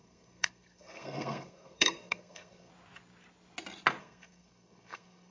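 A metal spoon scraping and clinking against a glass serving plate: a short scrape about a second in, then a few sharp clinks and light taps as the spoon is handled and set down on the plate.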